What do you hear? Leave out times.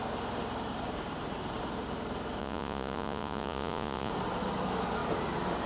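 Stationary vehicle's engine idling with street noise, heard from inside the cabin.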